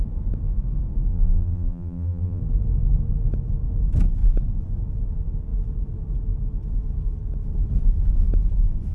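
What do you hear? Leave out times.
Steady low road and tyre rumble inside the cabin of a Toyota Alphard Hybrid minivan on the move, with no squeak or rattle from the door: the door noise has been cured with silicone spray.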